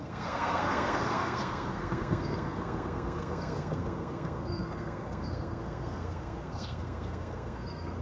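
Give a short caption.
High-speed passenger ferry's engines running steadily at speed with the rush of its wash, heard at a distance.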